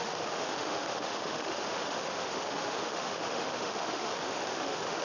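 Steady rain falling on a canvas tent, heard from inside the tent: an even, dense patter that stays at the same level throughout.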